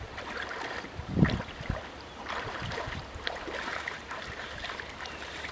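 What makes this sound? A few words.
footsteps in water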